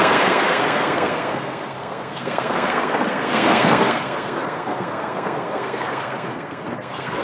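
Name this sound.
ocean waves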